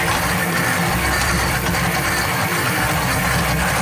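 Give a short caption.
High-powered countertop blender running steadily, churning a thick frozen mix of strawberries and bananas while the tamper is pushed down through it.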